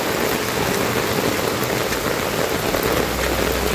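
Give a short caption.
Heavy rain pouring down steadily on a paved road, with rainwater running over the surface.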